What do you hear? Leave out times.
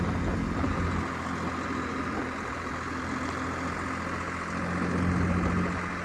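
Swaraj 742 XT tractor's three-cylinder diesel engine running steadily as the tractor drives along the road.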